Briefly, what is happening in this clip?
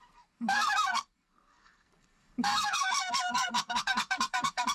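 Hand-blown goose call worked in quick runs of short notes that waver in pitch, four runs separated by brief pauses.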